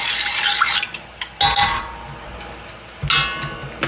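Metal measuring spoon stirring liquid in a stainless steel saucepan with a light scraping, then two sharp metallic clinks that ring briefly, about a second and a half apart, the first the louder.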